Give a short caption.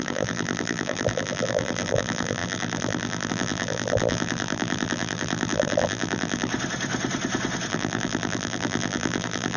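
Brother multi-needle embroidery machine stitching at speed: a steady, rapid run of needle strokes.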